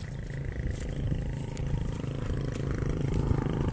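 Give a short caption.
A small engine running with a low, steady hum that grows steadily louder.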